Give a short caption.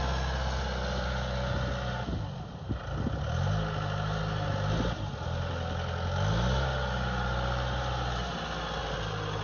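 2007 Bobcat A300 skid steer's diesel engine running as the machine drives and turns, its pitch rising and dropping several times as the revs change.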